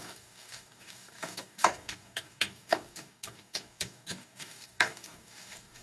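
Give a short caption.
A plastic spoon stirring rotini in a thick cream sauce in a stainless steel pan: wet squelching, with irregular clicks and knocks of the spoon against the pan.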